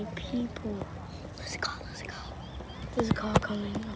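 Hushed, whispered voices close to the microphone in short snatches, with a couple of sharp clicks about three seconds in.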